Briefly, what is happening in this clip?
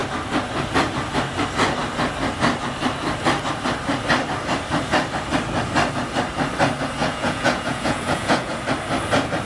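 CNJ 113, a 0-6-0 steam locomotive, running with a steady hiss of steam and a fast, even beat.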